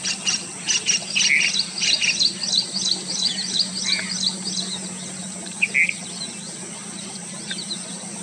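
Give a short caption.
Small birds chirping.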